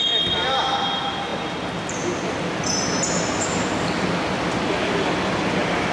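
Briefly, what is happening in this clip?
Live sound of an indoor basketball game in a large, echoing hall: a ball bouncing on the wooden court and players' voices over a busy background.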